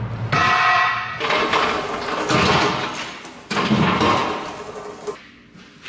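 A torched-off steel Westendorf loader bracket dropped on a concrete floor with a ringing clang about half a second in, followed by clanking and rattling as a hand pallet jack is wheeled over; a few sharp clicks near the end.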